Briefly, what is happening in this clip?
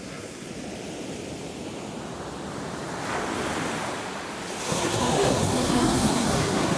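Atlantic Ocean surf breaking and washing up a sandy beach, rising and falling in long surges.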